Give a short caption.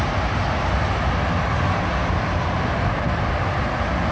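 Steady rumble and hiss of a small panda-shaped ride-on car rolling slowly over brick paving.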